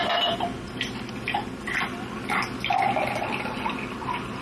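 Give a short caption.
Water poured from a plastic bottle into a drinking glass.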